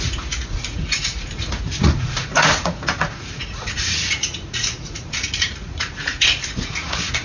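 Handheld stapler being handled: scattered small clicks and light metallic rattles, with two sharper clicks about one and a half to two and a half seconds in.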